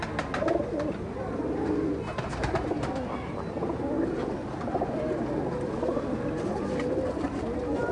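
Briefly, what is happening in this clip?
Several domestic pigeons cooing together: steady, overlapping low coos from the flock, with a few faint clicks.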